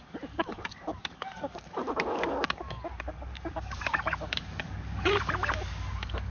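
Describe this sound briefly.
Chickens clucking while feeding at close range, with frequent sharp clicks of beaks pecking at a food bowl.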